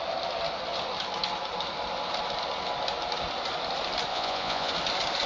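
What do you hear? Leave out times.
MTH O-gauge model subway train running on its track: a steady whirr of motors and wheels that grows louder as the train comes closer.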